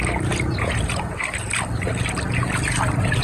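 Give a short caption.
River water splashing and lapping at the edge.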